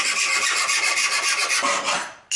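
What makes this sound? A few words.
hacksaw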